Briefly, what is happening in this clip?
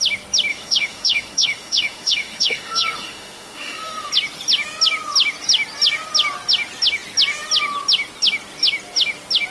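Common tailorbird calling loudly.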